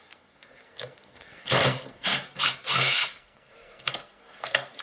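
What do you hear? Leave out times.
Cordless drill-driver running screws out of a vacuum cleaner's housing.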